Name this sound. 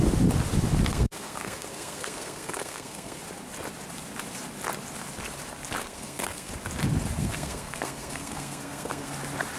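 footsteps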